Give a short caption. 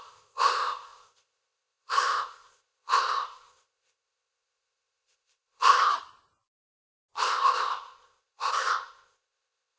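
Crows cawing.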